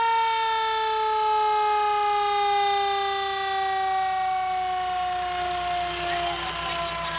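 Fire truck's mechanical siren winding down: one long wail that falls slowly and steadily in pitch as the rotor coasts after being wound up.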